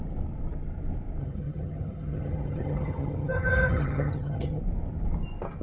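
Cabin noise of a GAZ Next minibus driving, a steady low engine and road rumble. A short car-horn toot lasting about half a second comes about three and a half seconds in.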